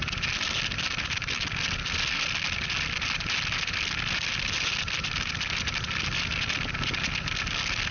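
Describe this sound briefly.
Cruiser motorcycle riding at a steady road speed: a constant rush of wind over the microphone, with the engine's low rumble running underneath.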